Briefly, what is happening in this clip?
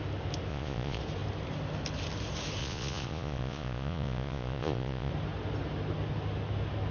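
Steady low hum of an idling truck engine, with a few light clicks over it.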